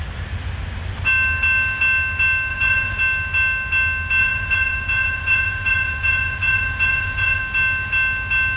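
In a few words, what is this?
crossing bell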